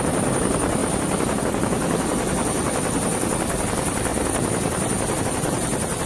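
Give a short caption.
Helicopter running steadily in flight, heard from aboard: a rapid, even chopping of the rotor blades over engine noise, with a steady high tone above it.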